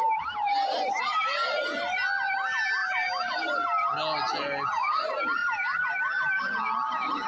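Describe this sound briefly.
Emergency-vehicle sirens, switching between a slow wail and a rapid yelp.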